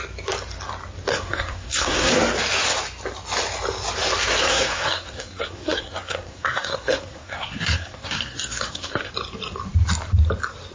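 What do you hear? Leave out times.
Corn chips dipped in cheese sauce being bitten and chewed close to the microphone: runs of crisp crunches with chewing in between.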